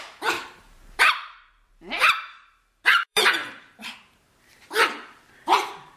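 Yorkshire terrier barking repeatedly: about nine short, sharp, high barks at uneven intervals.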